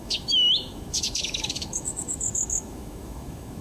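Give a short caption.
Birdsong: separate short chirps and whistled notes.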